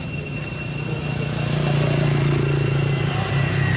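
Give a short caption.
Outdoor ambience.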